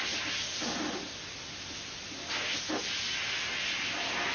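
Airbrush hissing as compressed air sprays paint, swelling a few times in short passes.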